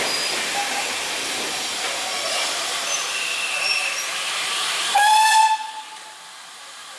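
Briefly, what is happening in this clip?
GWR Hall-class steam locomotive Swithland Hall: train noise.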